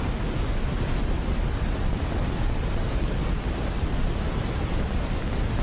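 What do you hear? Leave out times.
Steady white noise from a subliminal audio track, a constant rushing hiss heavier in the low end, laid over to mask the quiet affirmations beneath it.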